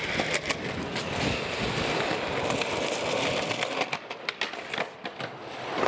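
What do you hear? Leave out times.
Skateboard wheels rolling on smooth concrete, with repeated sharp clacks of the board's tail and wheels hitting the ground.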